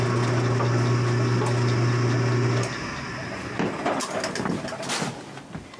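Electric drive of an early-1950s Logan 10x24 metal lathe running with a steady hum, its gears quiet; the hum stops abruptly about three seconds in. A few sharp clicks and knocks follow.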